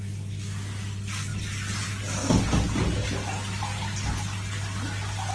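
Water running from a handheld shower sprayer and splashing into a filled bathtub as hair is rinsed, a steady hiss with a thump about two and a half seconds in.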